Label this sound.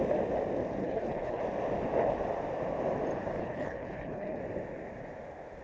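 road noise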